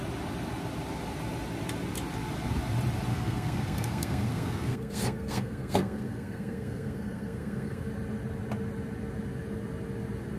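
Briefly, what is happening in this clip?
Gas furnace running: the inducer draft motor and the burners make a steady mechanical hum. The inducer has a slight racket, which the technician thinks comes from a little slop in the wheel on its hub or the wheel sitting too close to the housing.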